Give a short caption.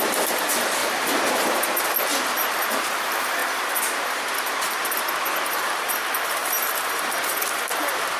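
Riding noise inside a Metra commuter rail car in motion: a steady rush and rumble of the wheels on the rails.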